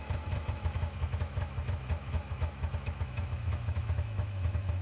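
Polaris Indy snowmobile's two-stroke engine idling steadily with a fast low throb while it warms up.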